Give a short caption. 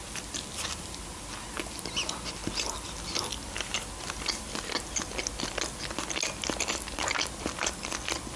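Close-up mouth sounds of a person biting and chewing an open sandwich of dark bread with cream cheese and raw trout: many small sharp clicks and smacks, a few louder than the rest.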